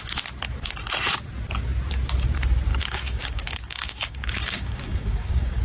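Thin clear plastic photocard sleeves crinkling and crackling as a stack of photocards is handled, in two clusters of sharp crackles: one in the first second and a half and another from about three seconds in.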